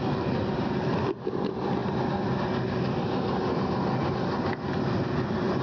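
Rooftop air-conditioning unit running: a loud, steady mechanical drone with a constant hum under it.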